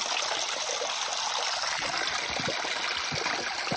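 Small mountain stream trickling steadily over rocks.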